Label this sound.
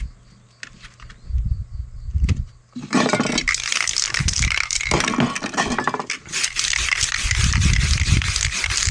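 spray can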